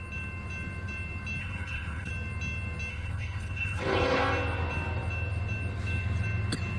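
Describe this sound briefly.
Approaching diesel freight locomotives' air horn sounding a chord, swelling into four louder blasts, over the low rumble of the engines, which grows steadily louder as the train nears.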